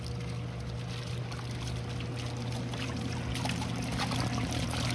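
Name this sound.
water fountain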